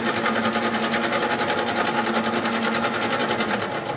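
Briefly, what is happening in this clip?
Mini lathe running with a steady machine whine and a fast, even pulse from its spinning chuck and gears.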